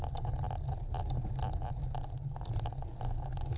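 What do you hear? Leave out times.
Mountain bike ridden along a cross-country trail: steady rushing wind on the microphone over the rolling tyres, with a constant rattle and clicking from the bike over rough ground.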